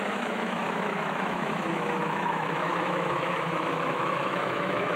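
A field of short-track racing pickup trucks running at speed, their engines blending into one steady, loud engine noise.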